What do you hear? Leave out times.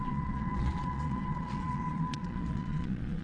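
Trolleybus in motion heard from inside the cabin.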